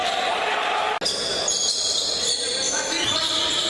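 Live game sound of indoor basketball play in a large gym, with the ball and players on the court and voices carrying through the hall. The sound cuts out for an instant a little over a second in.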